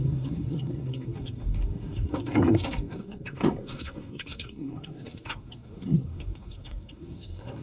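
Low rumble of a moving vehicle with scattered light rattles and clicks. A thin high whistle sounds for about two seconds near the middle.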